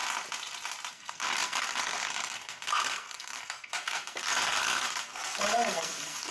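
Hot oil spluttering and crackling in a non-stick frying pan as fresh curry leaves hit it along with fennel seeds and cinnamon. About five and a half seconds in, sliced shallots are tipped in and the crackle settles into a steadier sizzle.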